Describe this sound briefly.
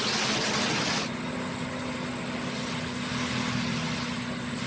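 Diesel engines of yellow rail-mounted track-construction machines.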